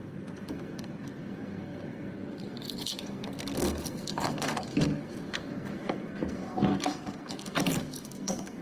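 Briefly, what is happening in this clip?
Keys jangling and a key clicking in a brass door-lock cylinder as a hotel room door is unlocked and opened.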